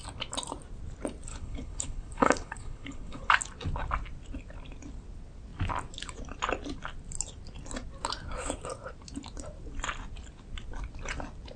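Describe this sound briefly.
Close-miked chewing and slurping of raw beef spinal cord: soft, wet mouth sounds with many irregular sharp clicks and smacks.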